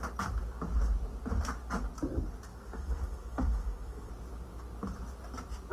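Kitchen prep handling: scattered light clicks, taps and scrapes, with a few duller thumps about half a second in and near three and a half seconds in, and a knife on a plastic cutting board as raw pork is cut toward the end.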